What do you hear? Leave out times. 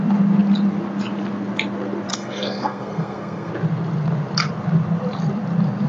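People eating soft rice mashed with boiled egg and vegetables by hand: scattered mouth smacks and chewing, with fingers squishing the rice against a banana leaf, over a low steady hum.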